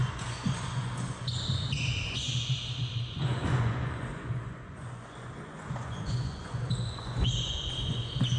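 Table tennis rally: the ball clicks off the rackets and the table in quick sharp taps, and sneakers give short high squeaks on the sports-hall floor.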